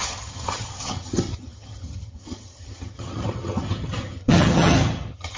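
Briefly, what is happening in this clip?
A cardboard box being opened: packing tape slit with a box cutter and pulled off, the cardboard rustling and scraping.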